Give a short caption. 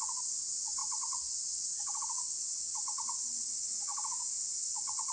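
A small owl calling.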